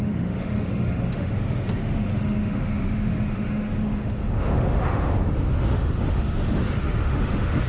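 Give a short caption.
Loader tractor's diesel engine running steadily, heard from inside the cab as the loader works.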